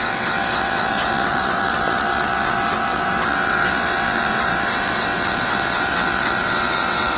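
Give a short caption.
Electric hair clipper running steadily while cutting short hair at the back of the neck, its motor holding an even pitch throughout.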